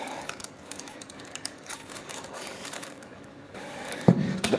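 Metal chain of a weight belt clinking and rattling in small irregular clicks as it is threaded through a bumper plate and clipped on for weighted pull-ups.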